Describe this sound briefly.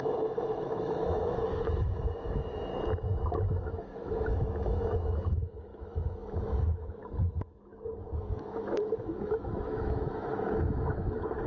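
Sea water heard through a camera held underwater: a muffled, rumbling water noise with a steady low hum and scattered sharp clicks.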